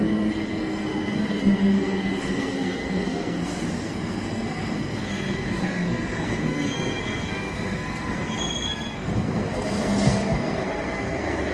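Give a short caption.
Stockholm metro train running through the station, its wheels giving a steady high squeal over the running rumble.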